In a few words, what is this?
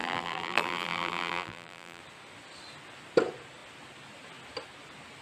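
spray can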